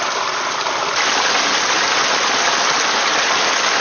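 Small forest creek rushing over rocks. About a second in, a louder, steady rush of a small waterfall spilling over a ledge close by.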